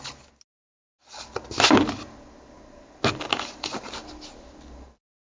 Sound effects > Objects / House appliances
Drink, Bottle, Open, Close, Plastic, Handle
Recorded with a Tascam DR-05X. Thank you!
Close, Plastic, Bottle, Drink, Open, Handle